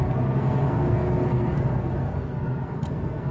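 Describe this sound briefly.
Detroit Diesel Series 60 diesel engine of a 2001 MCI D4000 coach running with a steady drone.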